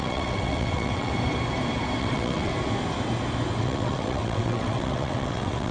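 Transperth B-series electric train standing at the platform, its on-board equipment giving off a steady hum.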